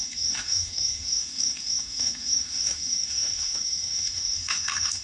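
Cricket chirping in a steady, even rhythm, a high-pitched pulse about four times a second, with a few light clicks and a sharper click near the end.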